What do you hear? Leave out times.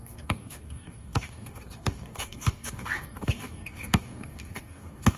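Basketball dribbled on an outdoor hard court.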